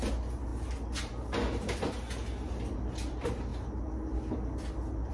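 A refrigerator being loaded: a few scattered knocks and clunks of its door and shelves as the covered turkey is put away, the sharpest about a second in, over a steady low hum.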